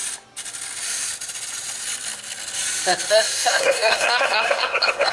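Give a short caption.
Clockwork motor of a small wind-up walking toy running with a steady rasping whirr.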